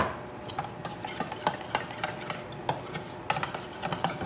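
Metal spoon stirring a thick yogurt sauce in a stainless steel mixing bowl, with irregular scrapes and clinks against the bowl, the loudest clink right at the start.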